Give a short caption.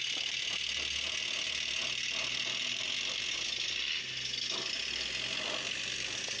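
Model locomotive running: the ESU LokSound micro decoder in an HOm BEMO RhB Tm 2/2 track tractor plays diesel engine sound through its tiny speaker, over the rattle and whir of the model's motor and wheels on the track.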